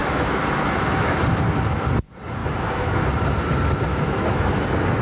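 Fire hose spraying a jet of water under a steady, noisy rumble typical of a fire pump running. The sound drops out briefly about two seconds in, then carries on as before.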